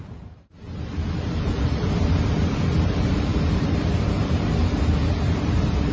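Loud, steady rushing noise with a deep rumble, from shop machinery around a fiber laser cutter; it drops out for a moment about half a second in, then resumes.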